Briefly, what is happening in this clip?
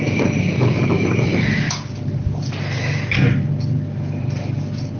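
Small handheld butane torch burning with a faint steady hiss as it is passed over wet poured acrylic to pop air bubbles.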